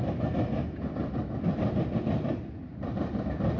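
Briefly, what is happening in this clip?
Freight train cars rolling past on the rails.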